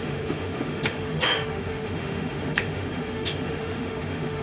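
A utensil stirring and knocking in an aluminium saucepan of Pacific cod roe simmering in soy-dashi broth, giving about five light clinks against the pan over a steady simmering hiss and hum.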